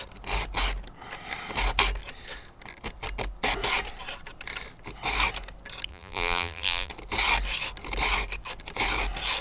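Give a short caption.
A round chainsaw file rasping across the cutter teeth of a 3/8-pitch chain on a Stihl MS661, sharpening the dull chain by hand in a steady run of push strokes with short breaks between them.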